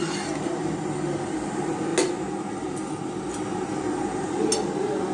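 Metal pan of watery potato curry heating on a gas stove: a steady low rushing noise with a few sharp metallic clinks.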